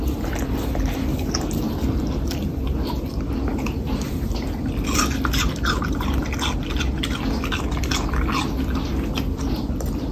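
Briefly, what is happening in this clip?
A dog chewing and biting into watermelon chunks, with irregular crunches and clicks throughout.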